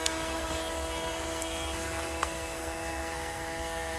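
Brushless electric motors and propellers of a small radio-controlled model aircraft flying at a distance: a steady hum of several fixed tones that slowly grows fainter.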